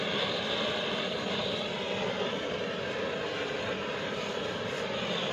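Handheld cartridge gas torch burning with a steady roaring hiss while heat-shrinking the breakout boot of a three-core high-voltage cable termination.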